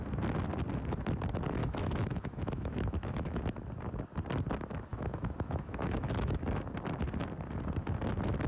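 Strong wind buffeting the microphone on the open top deck of a moving bus: a loud, gusty rumble that rises and falls unevenly.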